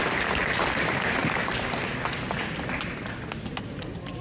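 Audience applauding: a dense patter of hand claps that grows thinner and quieter and dies away.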